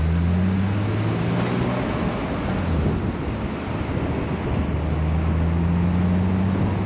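A car driving along: a steady low engine hum over road noise, with wind buffeting the microphone in irregular low thumps near the end.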